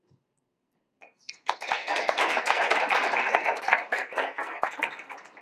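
Audience applauding, starting with a few scattered claps about a second in, filling out just after, and thinning out near the end.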